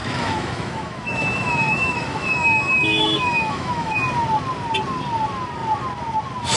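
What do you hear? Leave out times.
Ambulance siren sounding through heavy traffic.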